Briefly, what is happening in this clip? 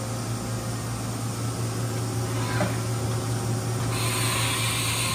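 Steady low machinery hum of a machine shop.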